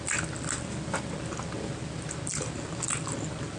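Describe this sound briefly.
Close-miked chewing and wet mouth sounds of eating chicken curry and rice by hand.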